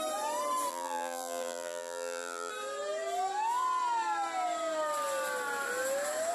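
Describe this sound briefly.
Fire truck sirens wailing, several at once, each rising and falling slowly in pitch.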